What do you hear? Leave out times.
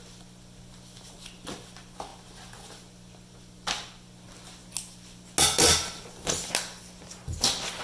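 Thin box cardboard being handled: scattered rustles, scrapes and clicks.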